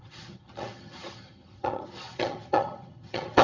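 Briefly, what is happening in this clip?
A folded cloth pressing and rubbing a roti on a hot tawa to puff it up: a series of short brushing, scraping strokes that grow louder.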